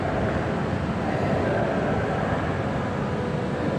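Steady indoor background noise with faint, indistinct voices murmuring.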